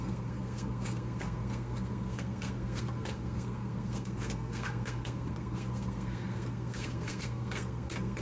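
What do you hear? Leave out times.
A deck of large oracle cards being shuffled by hand: a steady run of quick, irregular card clicks and slaps. A low steady hum runs beneath.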